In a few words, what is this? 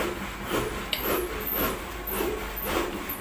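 hand saw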